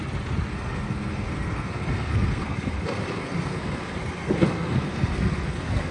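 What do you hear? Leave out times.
A Swardman reel mower's petrol engine running quietly.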